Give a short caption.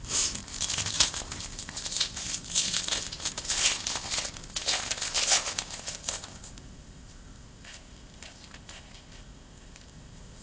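Panini Prizm Euro 2016 foil trading-card packs crinkling and being torn open, in three bouts of crackly rustling.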